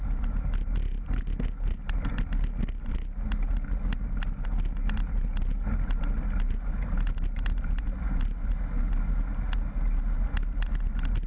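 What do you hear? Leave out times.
Mountain bike rolling over a rough dirt and gravel trail: a steady low rumble of wind on the microphone, with constant clicking and rattling as the wheels hit stones and bumps.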